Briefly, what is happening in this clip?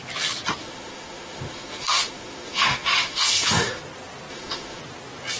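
Kitten biting and scuffling with a rabbit-fur toy mouse: faint, scattered rustles and clicks.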